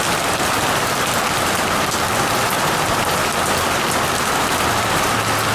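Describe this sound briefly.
Steady heavy monsoon rain pattering on grass, leaves and floodwater, with a faint steady chirring of crickets underneath.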